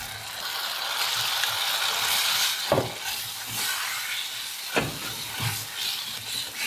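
Thick chicken-in-white-sauce sizzling in a hot saucepan of spiced garlic butter as it is stirred in with a wooden spoon, with a steady hiss and a few sharp knocks of the spoon against the pan.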